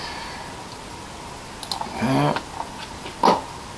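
Computer mouse clicking: a pair of faint clicks about two seconds in, then one sharp, much louder click near the end. A brief murmur of a man's voice falls between them.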